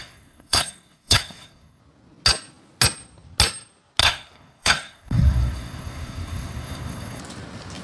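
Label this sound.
knocks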